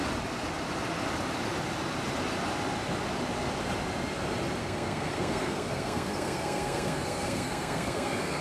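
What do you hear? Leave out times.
Electric locomotive hauling a train of passenger coaches past at close range: a steady rumble of wheels on rail, with faint high whining tones above it.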